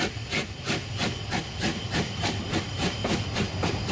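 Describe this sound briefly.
Narrow-gauge steam locomotive pulling away with its train.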